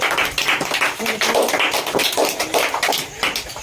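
A small group clapping: scattered, irregular hand claps kept up throughout, with faint voices underneath.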